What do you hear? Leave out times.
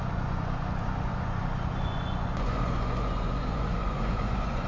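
Triumph Street Triple RS's three-cylinder engine pulling through city traffic, its pitch rising and falling again and again as the throttle is opened and closed.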